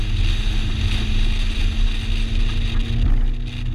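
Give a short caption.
1987 Shelby GLHS's turbocharged 2.2-litre four-cylinder engine pulling hard, its note climbing and dropping back several times through gear changes, beneath a heavy steady rumble.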